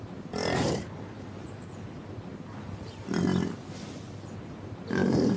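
Three short animal calls, each about half a second long and about two seconds apart, noisy rather than clearly pitched.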